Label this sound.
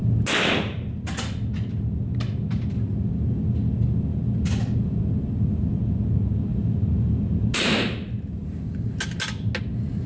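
rifle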